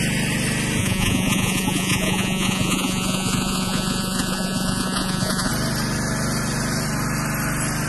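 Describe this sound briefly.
Engine of a Yağmur YET 300 walking tractor (pat pat) running steadily while tilling garden soil, slowly getting fainter.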